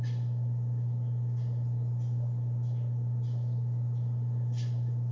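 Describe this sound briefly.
Steady low hum of running aquarium equipment, with a few faint scattered ticks.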